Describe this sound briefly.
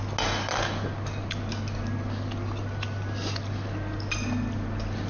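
A fork and chopsticks scraping and clinking against ceramic plates as leftover pad thai is gathered up.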